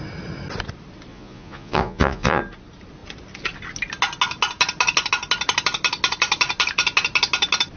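An egg knocked three times against the rim of a glass measuring cup and cracked open, then the eggs beaten with a utensil in the glass cup, clinking quickly against its side about eight times a second for several seconds.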